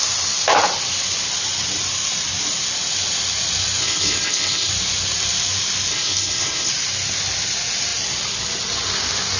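Marinated chicken pieces frying in oil in a frying pan, sizzling with a steady hiss as the spice coating fries. A spatula scrapes the pan about half a second in and clacks sharply against a pan near the end.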